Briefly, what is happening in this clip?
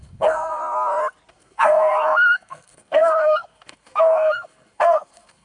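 Beagle barking and baying.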